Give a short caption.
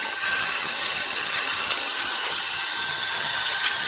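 Water spraying from a hose onto a dusty floor: a steady hiss and splatter.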